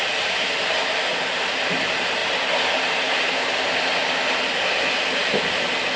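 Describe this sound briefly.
Passenger train running along the track, heard from inside the carriage: a steady rush of wheel and rail noise under a faint steady tone.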